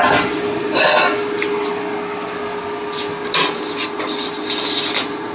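Short metal clatters, scrapes and a sharp knock as a welded metal charge-air cooler housing is handled and set down, over a steady low hum.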